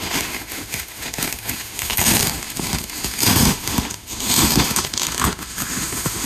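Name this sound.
bubble wrap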